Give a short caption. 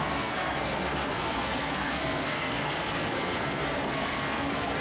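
A DB Cargo Class 66 diesel locomotive passes.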